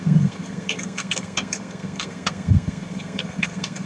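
Soft, irregular key clicks of typing on a computer keyboard, over a faint steady low hum. A single dull thump comes about two and a half seconds in.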